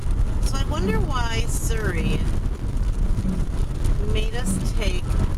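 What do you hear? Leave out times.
Steady low rumble of a car's engine and tyres, heard from inside the cabin while driving. Voices come and go over it several times.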